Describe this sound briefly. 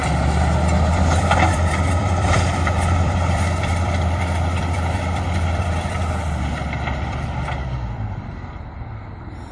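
Tractor engine running steadily under load while pulling a rotary tiller and a three-row bed-forming plastic mulch layer through the soil.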